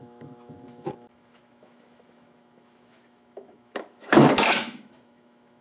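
A ten-stage coil gun firing its 18.5-gram projectile at 175 volts: a single loud, clattering burst lasting under a second, about four seconds in, after a couple of faint clicks. A low hum stops with a click about a second in.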